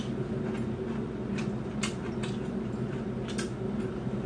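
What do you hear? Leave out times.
Steady low hum of a room air conditioner running on a strong setting, with scattered light clicks and taps of chopsticks and metal utensils against bowls and the pan during eating.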